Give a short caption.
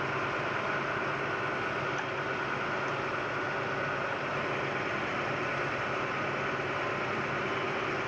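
Fire-hose water jets spraying and a fire engine's pump engine running, heard as one steady, dense rushing noise with a low hum under it.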